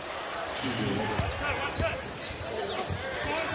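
Basketball arena crowd murmuring during live play, with a few thuds of the ball bouncing on the hardwood court and indistinct voices.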